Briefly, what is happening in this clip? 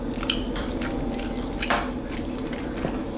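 Eating a meal of spicy noodles and steak: wet chewing and mouth clicks, with cutlery clinking against a plate, many short sharp clicks scattered throughout.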